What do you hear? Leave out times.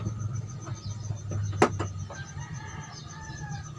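Sharp clicks and taps at irregular intervals, about a dozen, as the locking clips along the edge of an LED TV panel are worked loose to lift it out of its backlight housing. A low steady hum runs underneath.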